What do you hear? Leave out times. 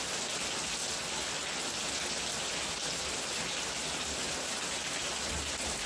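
Steady rain falling and pattering on hard surfaces, with a stream of runoff pouring off a roof edge.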